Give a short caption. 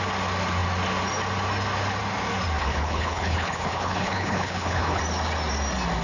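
Small Komatsu crawler dozer's diesel engine running steadily as it pushes a pile of dirt, with the clatter of its steel tracks.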